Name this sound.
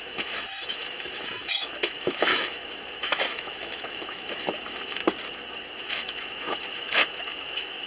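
welder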